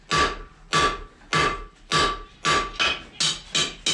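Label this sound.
hammer on anvil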